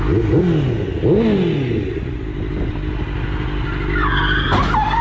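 Sport motorcycle engine running under way with wind rushing past the helmet, the engine pitch rising and falling twice about a second and one and a half seconds in, and a brief high wavering sound near the end.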